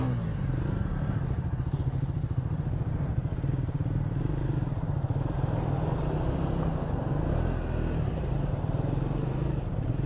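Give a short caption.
Triumph Speed 400's 398 cc single-cylinder engine running while riding along.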